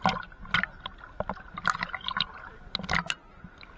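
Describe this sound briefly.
Seawater sloshing and splashing against a waterproof action camera's housing as it bobs at the surface and goes under, with irregular sharp knocks and a few louder splashes.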